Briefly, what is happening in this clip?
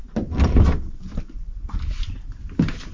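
Footsteps, rustling and a door being opened: a run of irregular knocks and scuffs.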